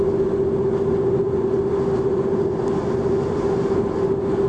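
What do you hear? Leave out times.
Car driving at highway speed, heard from inside the cabin: steady road and tyre noise with a constant droning hum.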